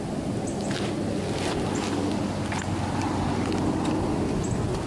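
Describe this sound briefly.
Outdoor ambience by the water: a steady low motor hum, with a few faint, short high chirps and light clicks scattered through.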